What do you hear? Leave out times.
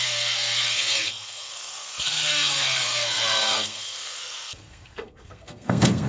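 Corded angle grinder running against rusty sheet steel of a car floor pan and bracket.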